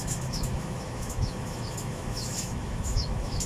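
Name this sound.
dog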